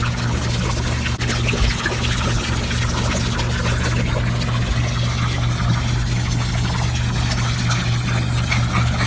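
Swimming pool water circulating: a steady trickle of water over a low, steady pump hum.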